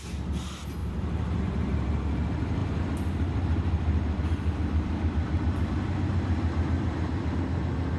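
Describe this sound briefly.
Freight train rolling past with mid-train Norfolk Southern diesel locomotives going by: a steady, loud low engine rumble over the noise of wheels on the rails.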